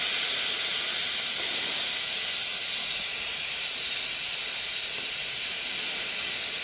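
Air hissing steadily out of the valve of a bicycle tyre that had been pumped to 4.5 bar, letting the tyre down; the hiss is a little stronger at first and then settles.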